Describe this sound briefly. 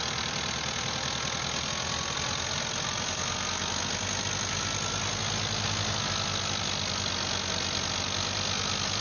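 Fiat 640 tractor's four-cylinder diesel engine running steadily under load, powering a wheat thresher, with the thresher's steady noise over the engine.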